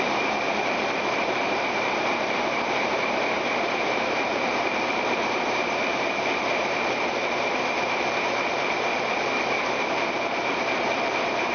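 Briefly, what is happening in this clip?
Wärtsilä 46 V-type medium-speed marine diesel engines running: a loud, steady mechanical din with a constant high whine over it.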